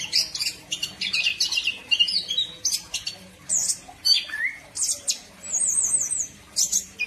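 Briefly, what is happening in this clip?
Chestnut-capped thrush singing: a nearly unbroken run of quick, varied phrases of whistles, chirps and trills, changing pitch from phrase to phrase, with only brief pauses.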